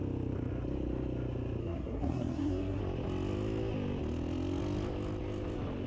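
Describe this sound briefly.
Yamaha Raptor 700 quad's single-cylinder four-stroke engine running under way, its pitch rising and falling as the throttle is worked.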